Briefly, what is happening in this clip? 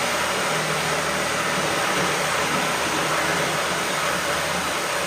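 Corded reciprocating saw running steadily, its blade cutting through a wooden board.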